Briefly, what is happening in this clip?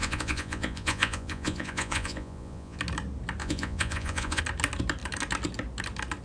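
Typing on a Royal Kludge RK96 mechanical keyboard fitted with Gateron Red linear switches: a dense, continuous run of key clacks.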